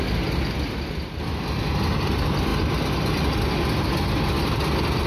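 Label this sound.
bus engine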